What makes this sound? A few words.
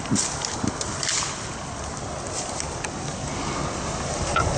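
shotgun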